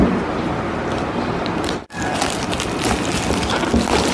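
Clear plastic shrink-wrap crinkling and crackling in many small clicks as hands peel it off a plastic instant-noodle bowl, after a single sharp knock of the handled plastic container near the start.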